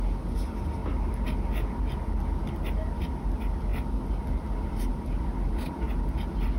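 Pen tip scratching on paper in short, separate strokes as Chinese characters are handwritten, over a faint low hum.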